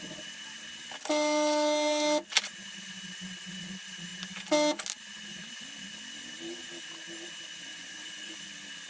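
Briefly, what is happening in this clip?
Steel rods clinking and knocking against each other and the wooden mould box several times, over a steady faint hiss.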